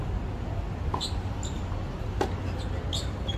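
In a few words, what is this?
tennis ball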